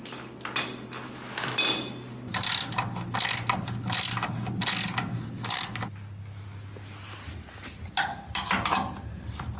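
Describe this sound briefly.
Metal hand tools clinking and tapping: a wrench turning and knocking against the bolts and transmission case as a VW transmission is bolted into the chassis, in irregular bursts of sharp clicks.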